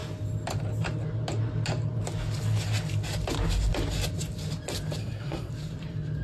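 Screwdriver being pushed and twisted through a rubber cable-entry grommet in a combi boiler's plastic wiring panel, giving scattered light clicks and scrapes, with a slightly longer scraping burst near the end.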